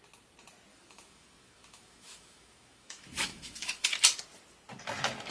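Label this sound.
keyboard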